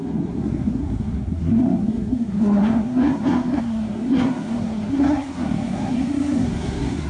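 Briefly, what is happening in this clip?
2015 Ford Mustang GT's 5.0-litre V8 through a Ford Racing exhaust, blipped from idle over and over: each rev climbs sharply and drops straight back, a dozen or more times.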